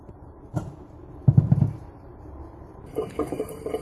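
Water sounds from a pot of cooking fettuccine, with a low thump about one and a half seconds in. Near the end a brighter hiss of water comes in.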